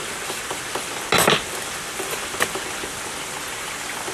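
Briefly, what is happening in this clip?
Irregular sharp metal knocks and clinks of a claw hammer tapping the rusty metal housing of a sewage pump held in a vise.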